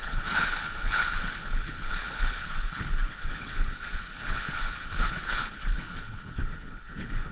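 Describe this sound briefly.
Ice canoe hull scraping steadily as it slides over snow while the crew pushes it and runs alongside in crampons, with wind buffeting the microphone.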